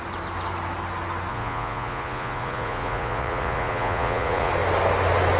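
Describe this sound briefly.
Bombardier AGC regional train approaching along the line.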